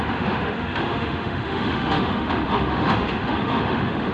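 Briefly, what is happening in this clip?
Cars and motorcycles driving off a ferry's steel vehicle ramp onto the dock. Engines and tyres make a steady noise, with repeated clanks as wheels roll over the ramp plates.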